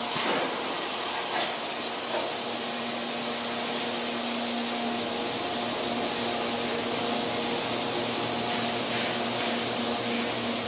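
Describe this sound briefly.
Industrial machinery running: a steady loud hiss with a hum underneath, and a few sharp knocks.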